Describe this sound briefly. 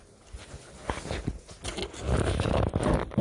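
Irregular knocks, bumps and rustling of a phone being handled and carried about close to the microphone.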